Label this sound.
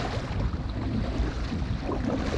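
kayak paddle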